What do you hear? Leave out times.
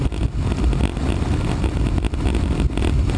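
Kawasaki motorcycle cruising at steady highway speed on a wet road: a steady low rumble of wind on the camera microphone with the engine's drone underneath.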